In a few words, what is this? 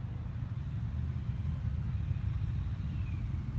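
road traffic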